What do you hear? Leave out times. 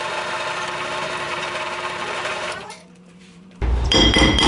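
Drill press running, with its bit cutting a hole through a steel plate held in a vise: a low hum.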